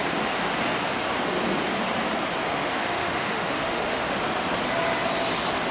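KRL electric commuter train rolling slowly over the points into the station, a steady, even running noise of wheels on rails.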